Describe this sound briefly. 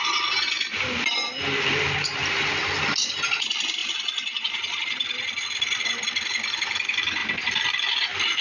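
Wood lathe running while a hand-held chisel cuts into a large spinning wooden disc, giving a continuous rough scraping, rattling cut over the motor's hum.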